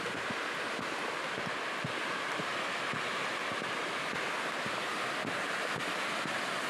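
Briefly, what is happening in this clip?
Steady rush of water from a mountain waterfall or stream.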